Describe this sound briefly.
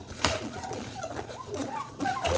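Cloth and paper towel rubbing and squeaking on hand-mirror glass.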